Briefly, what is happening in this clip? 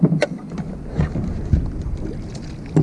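Scattered knocks and clunks on a jon boat's deck and hull as it pulls up against the bank.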